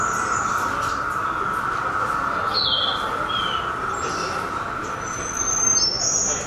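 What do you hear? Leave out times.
Scattered short bird chirps, each a quick falling note, over a steady droning hiss.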